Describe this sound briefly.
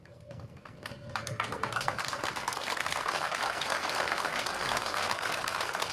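Crowd applauding.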